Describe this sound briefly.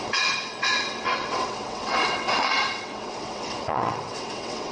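Steel being struck.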